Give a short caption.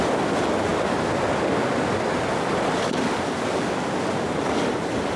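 Rough, wind-driven surf and chop washing and breaking, with wind gusting on the microphone and a few sharp knocks.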